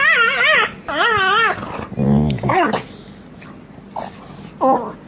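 Dogs play-fighting: two wavering, high-pitched whining calls, then a short low growl a little over two seconds in and a brief yelp near the end.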